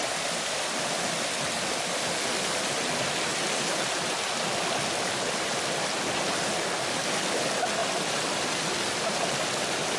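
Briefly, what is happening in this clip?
Steady rush of flowing river water.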